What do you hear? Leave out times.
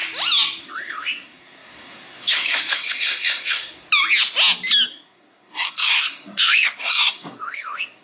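Indian ringneck parakeet calling in quick clusters of sharp, high calls that bend up and down.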